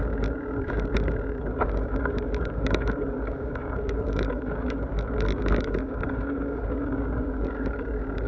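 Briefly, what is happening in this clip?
A bicycle being ridden: a steady whir from the tyres and drivetrain with a low rumble, and frequent small rattles and clicks as it goes over the path.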